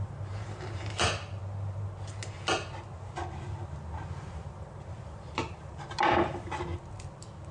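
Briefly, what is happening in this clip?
Knife and fingers working needlefish on a wooden cutting board: scattered sharp taps and knocks of the knife on the board.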